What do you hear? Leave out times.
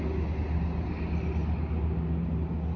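Steady low engine drone with a rumble beneath it, a constant hum that neither rises nor falls.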